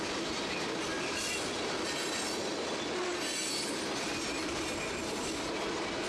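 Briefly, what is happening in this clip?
A freight train rolling past close by, its cars rumbling and clattering over the rails with a steady wheel squeal.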